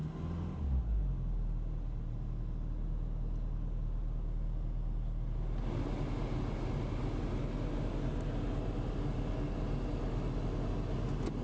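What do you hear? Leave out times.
1984 Peugeot 205 engine idling just after a cold start.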